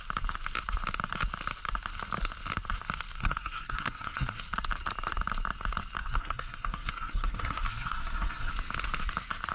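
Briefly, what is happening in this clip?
Mountain bike ridden over a rough cross-country trail: continuous rattling and knocking of the bike over bumps above a steady low rumble of tyres and ground.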